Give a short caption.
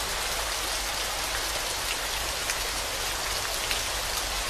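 Rushing water of a river waterfall and rapids, a steady even hiss.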